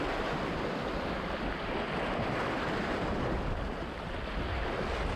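Small waves washing against the shore, with wind rumbling on the microphone.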